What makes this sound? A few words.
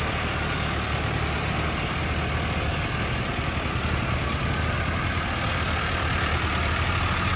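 tractor engine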